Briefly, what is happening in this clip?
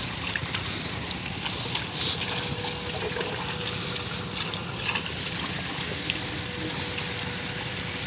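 Squelching and sloshing of waterlogged paddy mud, with scattered short splashes, over a steady low background noise.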